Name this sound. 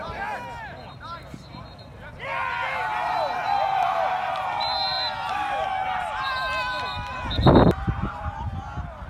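crowd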